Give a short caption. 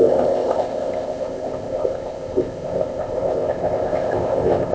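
Muffled underwater noise heard through a camera's waterproof housing, with the bubbling of scuba divers' exhaled regulator bubbles.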